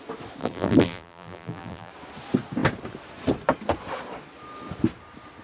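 A fold-down RV bed being made up by hand: irregular knocks and thumps as the mattress is set down and pushed into place, with fabric rustling as a fitted cover is pulled over it.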